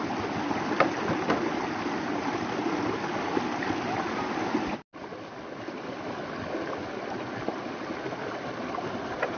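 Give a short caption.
Small stream running steadily over a muddy bed, with scattered light knocks from bamboo poles being handled.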